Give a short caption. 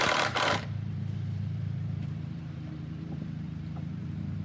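Cordless screw gun driving wood screws into lumber.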